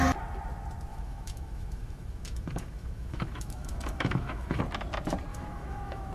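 Loud crowd shouting cuts off abruptly a moment in. It leaves a quiet, low rumbling room with faint scattered clicks and light scuffs.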